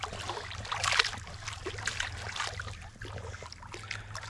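A Staffordshire bull terrier paddling through shallow lake water: small irregular splashes and sloshes, over a steady low rumble.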